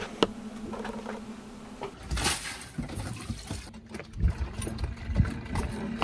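A steady low hum with a click for about two seconds, then water lapping and wind gusting around an inflatable dinghy, with a few knocks and rattles as its outboard motor is handled.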